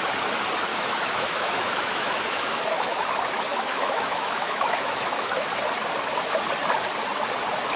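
Shallow stream running over rocks: a steady, even rush of flowing water that cuts off suddenly near the end.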